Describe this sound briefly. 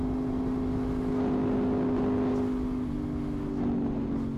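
Yamaha R1 inline-four engine running at a steady high pitch while cruising, with a low rush of wind and road noise underneath.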